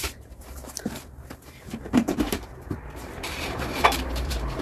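Household items being handled on a shelf: scattered light knocks and clicks of boxes and plastic being moved and set down, with a stretch of rustling near the end and one sharper knock about three and a half seconds in.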